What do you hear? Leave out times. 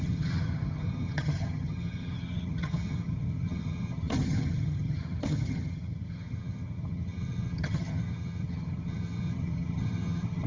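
Aerial firework shells bursting in a display.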